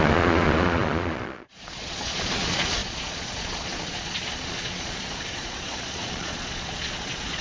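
Steady rushing outdoor noise. A louder, fuller haze fades out under two seconds in and gives way to a quieter, even hiss.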